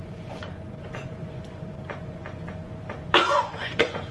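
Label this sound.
woman's voice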